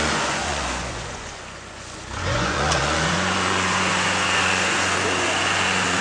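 Off-road prototype 4x4's engine revving hard as it ploughs through a stream, with water splashing. The revs ease off about a second in, then climb again about two seconds later and are held high until near the end.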